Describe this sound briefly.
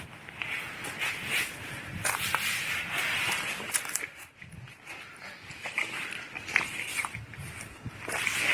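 Footsteps pushing through dense undergrowth, with twigs and branches rustling and cracking against clothing in irregular bursts.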